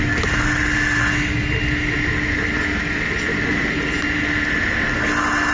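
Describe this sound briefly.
An 18 hp compact tractor's engine running steadily under load as it hauls a stump out of the ground through block-and-tackle rigging.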